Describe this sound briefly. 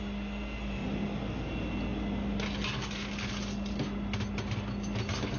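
Semi truck's diesel engine running steadily at a raised idle.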